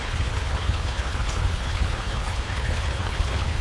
room window, Gojo Guest House Annex, Kyoto - nocturnal, rain
wooden house, tight arrangement of roofs, a bit steeply area